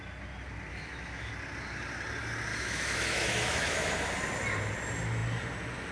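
A car passing on the road: its tyre and engine noise swells to its loudest about three to five seconds in, then eases off, over a steady low traffic hum.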